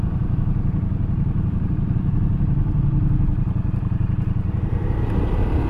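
Ducati Multistrada V4S's V4 engine running steadily as the motorcycle rides along, a continuous low pulsing drone.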